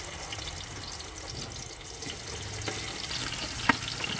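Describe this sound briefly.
Chicken pieces searing in a large metal pot over a wood fire.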